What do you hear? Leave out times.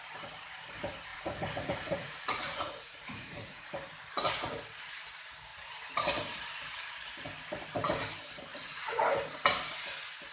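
Yellow noodles and vegetables stir-fried in a steel wok: a slotted metal turner scrapes and clatters against the pan in repeated irregular strokes over a steady sizzle.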